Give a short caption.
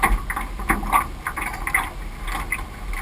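Knocks, clicks and rustles of a pilot settling into the open cockpit of a Great Lakes biplane and pulling on a leather flying helmet and headset, with low thumps against the microphone.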